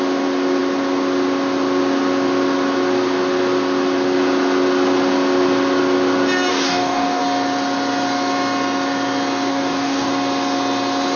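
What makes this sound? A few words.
wood shaper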